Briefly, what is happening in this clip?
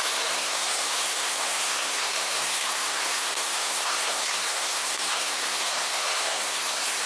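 Steady rain falling in a forest, with scattered single drops clicking close by.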